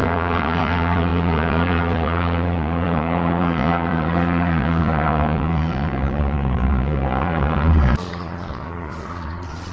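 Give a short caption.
Aircraft engine overhead: a steady hum of several held tones.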